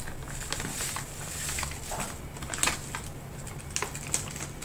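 Plastic bag crinkling and crackling as dried coconut flakes are shaken out of it onto a bucket of dry bran bait mix, the flakes pattering down. The crackles come irregularly, with a couple of sharper ones about three and four seconds in.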